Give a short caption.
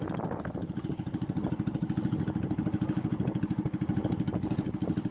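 Small wooden boat's engine running steadily at cruising speed, with a fast even putter, over the rush of water along the hull.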